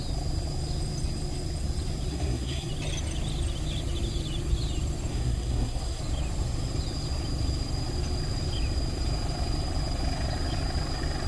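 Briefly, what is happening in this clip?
Outdoor rural ambience.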